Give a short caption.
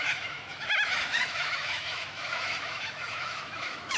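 A large flock of corellas screeching in a dense, continuous chorus. It gradually thins out into separate harsh calls.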